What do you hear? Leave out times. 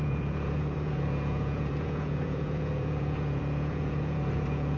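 John Deere 490E excavator's diesel engine running while the bucket digs.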